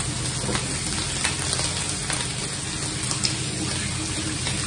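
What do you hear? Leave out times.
Kitchen faucet running as hands are washed under it in the sink: a steady hiss of water with light splashing.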